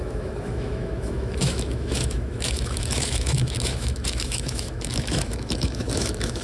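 Scattered rustling and small clicks of handling, with one sharper knock about three seconds in, over a steady low hum.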